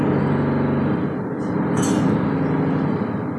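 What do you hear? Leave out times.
A machine starts up suddenly and runs with a steady, even low hum.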